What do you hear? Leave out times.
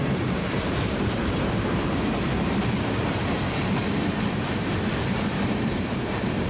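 Freight train cars (tank cars, covered hoppers, boxcars) rolling past close by.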